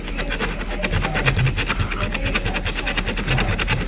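Rapid, even clicking, about ten clicks a second, from hand work with a small tool on an ATV starter solenoid's battery-cable terminal.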